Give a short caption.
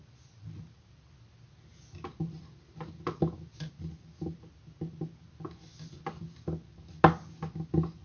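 Hands handling play-doh and the tools around it on a desk: irregular taps, knocks and light rubbing as pieces are pressed and set down.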